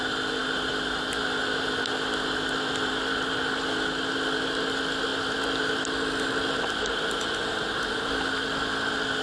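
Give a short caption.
Euro Rapido 110 scooter's engine running steadily at cruising speed, with wind and road noise.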